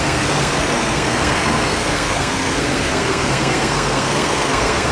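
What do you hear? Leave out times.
Small fountain jets spouting water into a pool, making a steady, even splashing.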